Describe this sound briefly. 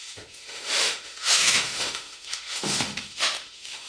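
Cardboard boxes of floor tiles scraping and rubbing against each other as they are lifted off a stack and carried, in a few separate bursts.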